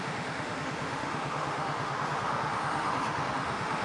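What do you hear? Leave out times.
An engine running steadily.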